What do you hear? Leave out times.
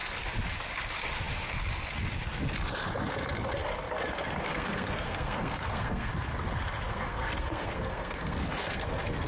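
Mountain bike tyres crunching steadily over dry fallen leaves on a dirt single-track, with wind noise on the microphone.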